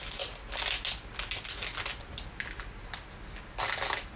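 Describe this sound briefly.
Small clear plastic bag crinkling and rustling in many quick crackles as it is handled and opened.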